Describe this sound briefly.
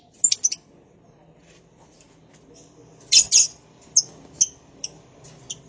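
Lovebirds chirping: short, sharp, high-pitched calls coming a few at a time.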